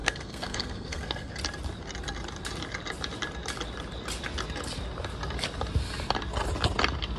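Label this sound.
ice cubes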